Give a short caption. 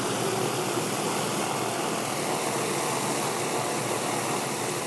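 Hughes/MD 369E helicopter's Allison 250 turboshaft running steadily on the ground after start-up, its main rotor turning.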